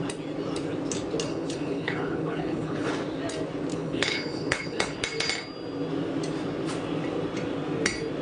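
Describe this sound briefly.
Blacksmith's hammer striking a red-hot steel bar on an anvil, shaping it into an S-hook. The blows come in quick runs with short pauses between them, and each run leaves the anvil ringing.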